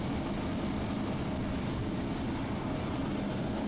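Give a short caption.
Steady loud rumble of a city bus in motion, heard from inside the cabin: engine and road noise.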